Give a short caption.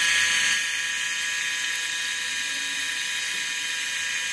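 Small DC hobby motor switching on and spinning up to a steady high whine as it drives a homemade miniature water pump through a rubber-band belt.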